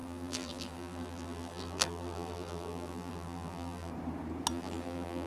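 A steady low engine hum made of several even tones, with three sharp clicks and light wet handling sounds over it.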